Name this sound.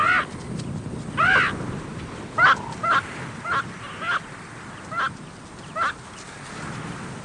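animal call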